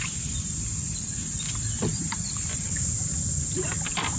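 Insects chirring steadily as a high-pitched background drone that grows louder about two and a half seconds in, over a low rumble with a few faint clicks.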